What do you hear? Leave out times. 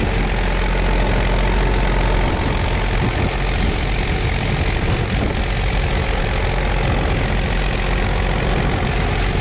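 2008 New Holland T6070's 6.7-litre six-cylinder diesel engine running steadily while working a McConnel PowerArm hedge cutter.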